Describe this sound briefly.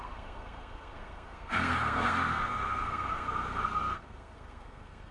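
Riding sound of a Triumph Scrambler 1200 on the move in traffic: a steady low engine rumble under heavy wind noise on the microphone. The sound changes abruptly several times.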